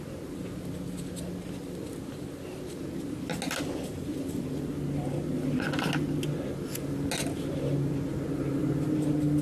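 Hands handling a yarn pompom craft piece on paper: soft rustling and a few brief crackles, about three and a half, six and seven and a half seconds in, over a faint low hum.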